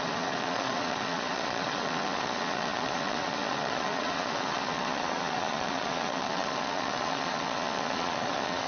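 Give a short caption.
Small benchtop solder fume extractor fan running steadily: an even rushing hiss with a constant low hum that does not change.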